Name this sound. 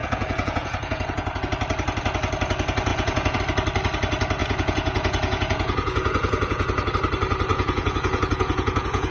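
power trowel engine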